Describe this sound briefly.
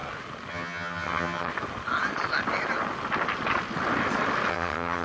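Wind rushing over the microphone.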